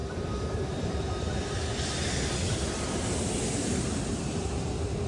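Ilyushin Il-76 four-engine jet cargo plane landing on a blue-ice runway. Its engine noise swells to a loud hiss between about one and a half and three and a half seconds in as it passes, over a steady low rumble.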